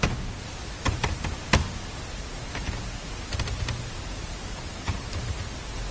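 Computer keyboard being typed on: scattered, irregular keystrokes, a few single clicks and short runs of them, over a low steady hum.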